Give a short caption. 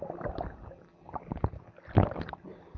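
Sea water splashing and sloshing against a phone held at the surface by a swimmer, in irregular bursts with a few sharp slaps.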